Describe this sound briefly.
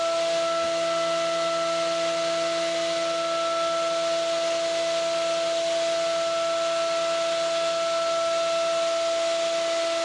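Kitamura Mycenter 3XiF's 20,000 rpm CNC spindle running at high speed: a steady high whine over a hiss.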